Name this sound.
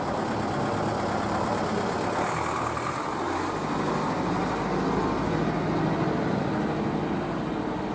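bus engine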